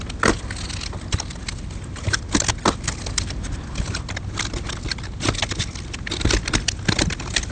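Split leather washers of a stacked-leather hatchet handle being pried off the steel tang and dropped onto a wooden bench. The result is scattered sharp clicks and light knocks a second or more apart, with faint scraping between.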